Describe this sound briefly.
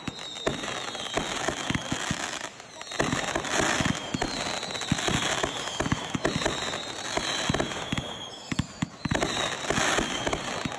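Consumer aerial fireworks firing a rapid, continuous barrage of bangs and crackling, mixed with many short, high whistles that dip in pitch.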